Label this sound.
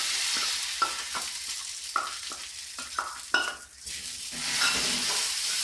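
frying batter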